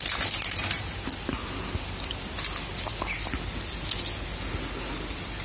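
Crinkling rustle of a toy's wrapper dangling on a string, densest in the first second, followed by scattered light ticks and taps.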